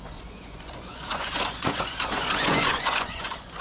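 Traxxas Raptor R 4x4 electric RC truck running on a dirt track: a motor whine that rises and falls with the throttle over a noisy haze, with a knock about one and a half seconds in.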